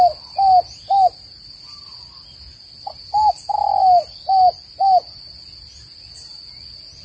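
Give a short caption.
Spotted dove cooing.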